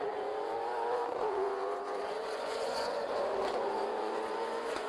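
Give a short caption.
V8 Supercar race cars' 5.0-litre V8 engines running at racing speed, the engine note rising and falling with throttle and gear changes.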